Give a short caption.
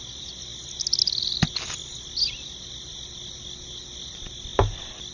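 Steady high-pitched chorus of crickets.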